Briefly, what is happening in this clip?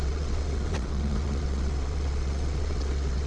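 Motorcycle engine running steadily at cruising speed, under a loud, steady rush of wind and road noise on a camera mounted low by the front fork.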